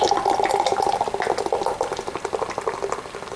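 Nitro porter poured from a can into a stemmed glass chalice: a steady stream of beer into the glass with many small splashes and pops, fading toward the end as the pour finishes.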